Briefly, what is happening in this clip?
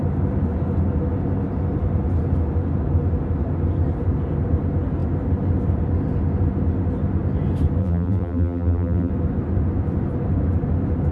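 Steady cabin noise of an Airbus A320neo-family airliner in cruise: a constant low rumble of engines and airflow with a steady hum over it.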